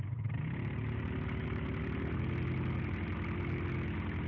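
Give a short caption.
Single-cylinder ATV engines of a Yamaha Grizzly 350 and a Honda Rancher running under load in a tug-of-war pull.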